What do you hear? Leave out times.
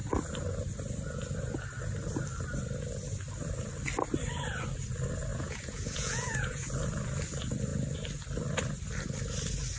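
Soft, steady purring from a sphynx mother cat nursing her newborn kittens.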